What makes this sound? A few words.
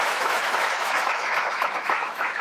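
audience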